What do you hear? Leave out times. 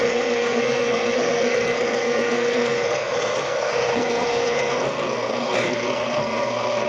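Electric drain snake (drain auger) motor running steadily with a constant hum, working through a grease-clogged kitchen drain line.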